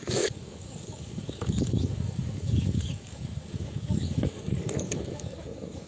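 A wooden spatula stirs vegetables and spices in a clay pot for under a second, then an open wood fire burns with irregular fluttering puffs of flame. Faint bird chirps sound in the background.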